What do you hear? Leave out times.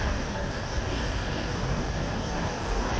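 Steady road traffic noise at a busy junction, with the low engine rumble of heavy trucks turning across it.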